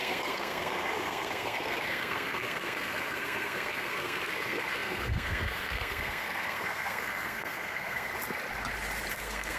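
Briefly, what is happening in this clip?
Small waterfall and stream rushing steadily over rocks into a pool.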